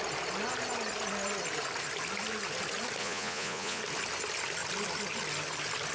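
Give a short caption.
Water from a small garden fountain of stone basins, trickling and splashing in a steady rush.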